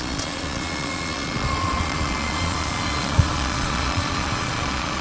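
Radio-controlled model jet's turbine engine running steadily: a continuous rushing noise with faint high whining tones, and wind rumbling on the microphone.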